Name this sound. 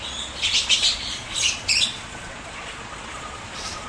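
bird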